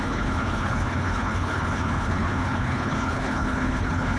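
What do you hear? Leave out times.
Diesel engine of a Ford C-series fire truck running steadily, powering the hydraulics as the Tele-Squrt aerial ladder boom is raised.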